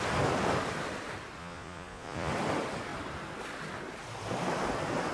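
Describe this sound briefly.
Small surf breaking and foaming up a sandy beach.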